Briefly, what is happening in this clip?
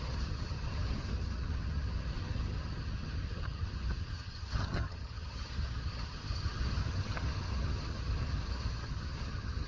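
Big whitewater rapid at high flow, rushing and splashing around a kayak, heard up close from the boat with water spray and wind buffeting the microphone. The level surges unevenly as the boat runs through the waves.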